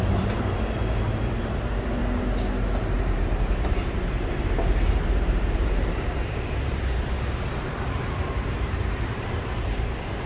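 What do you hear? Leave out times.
City road traffic: the steady low rumble of buses and cars running past.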